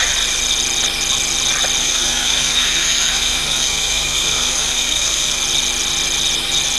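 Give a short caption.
Steady night chorus of crickets and other insects: several high trills held without a break. A few short, unidentified sounds break through.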